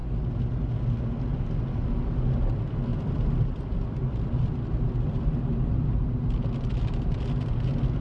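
Steady car cabin noise while driving on a wet road: engine hum under the rumble and hiss of tyres on the wet surface. Water starts spattering on the car about six and a half seconds in.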